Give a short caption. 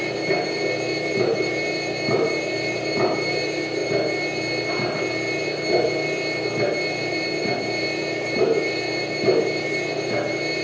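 Steady mechanical hum of a robot arm's motors, made of several fixed tones.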